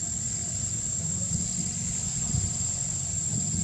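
Steady, high-pitched drone of insects in the forest, with a fainter pulsing note beneath it, over a continuous low rumble.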